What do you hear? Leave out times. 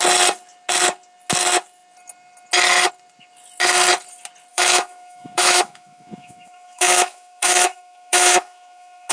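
Stick arc welding on a steel bicycle fork: about fourteen short welds, each a brief burst of electric arc crackle and sputter with silence between. A faint steady hum runs underneath.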